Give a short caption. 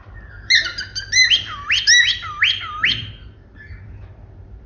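A cockatiel singing.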